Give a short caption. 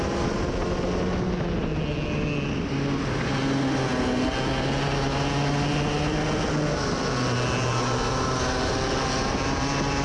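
Raket 120 two-stroke kart engine running hard.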